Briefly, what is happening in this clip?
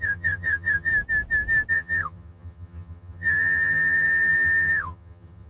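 A person whistling.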